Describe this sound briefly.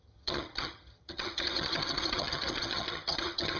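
Pampered Chef food chopper's spring-loaded plunger slapped down again and again, its blades chopping an onion inside the plastic container. A few separate clacks come first.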